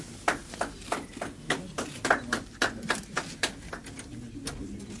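An irregular run of sharp clicks or claps, about three to five a second, that stops about three quarters of the way through.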